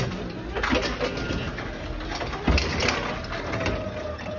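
Forklift running and backing out of a loaded trailer, with a steady low rumble and sharp clunks and knocks from the truck and its mast, and one heavy thump about halfway through. A faint whine from the machine comes in near the end.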